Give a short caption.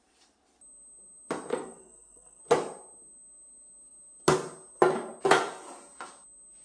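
Vacuen plastic vacuum food-storage containers handled and set down on a stone countertop: about a dozen sharp plastic knocks and clicks at irregular intervals.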